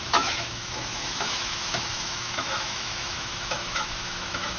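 Diced raw potatoes frying in oil on a Blackstone flat-top steel griddle, sizzling steadily, while a metal spatula scrapes and taps across the griddle surface as the potatoes are turned and mixed.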